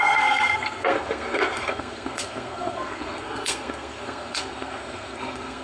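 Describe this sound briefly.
Peanuts dry-roasting in a nonstick frying pan on a gas burner.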